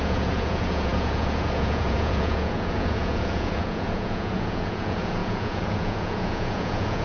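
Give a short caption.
Bus driving at speed, heard from inside the cabin: a steady mix of engine drone and road noise.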